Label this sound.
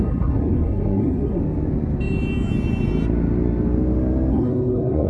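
motorcycle engine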